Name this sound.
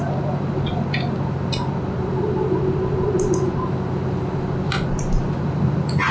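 computer mouse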